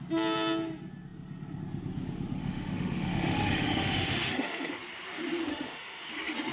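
CC 201 diesel-electric locomotive giving one short horn blast about half a second in, the driver's friendly greeting. Its engine then rumbles louder as it approaches and passes at speed, and the rumble drops away suddenly about four and a half seconds in. The passenger cars roll past after it with rhythmic wheel clacks over the rail joints.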